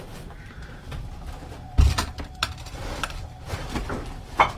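Irregular knocks and clinks, with a dull thump about two seconds in and a sharp knock near the end.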